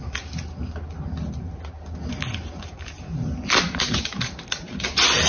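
Plastic protective wrap being handled and peeled off a power adapter: a few small clicks, one sharp click about four seconds in, then a burst of plastic crinkling near the end.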